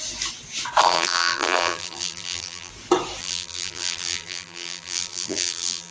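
Whiteboard eraser rubbing across the board in quick repeated wiping strokes, with a louder scrub about a second in and a couple of light knocks.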